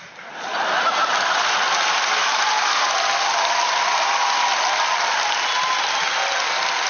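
Audience applauding and laughing. The clapping swells up within the first second after a brief lull and then holds steady.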